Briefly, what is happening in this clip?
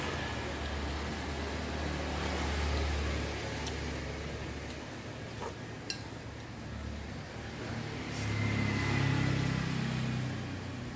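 Street traffic passing.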